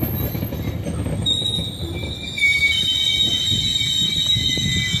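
GO Transit bilevel coaches rolling past with a low rumble, joined about one and a half seconds in by a high, steady squeal from the wheels and brakes that grows louder midway as the train slows to a stop.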